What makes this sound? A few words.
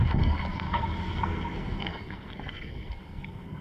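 kayak paddle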